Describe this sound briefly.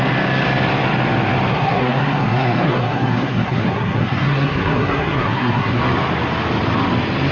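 Quad (ATV) engines running, their pitch rising and falling over and over as the riders throttle up and ease off.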